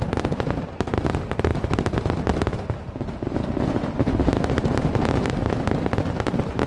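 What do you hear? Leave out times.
Aerial fireworks bursting overhead: a dense, continuous run of bangs and crackling from many shells at once.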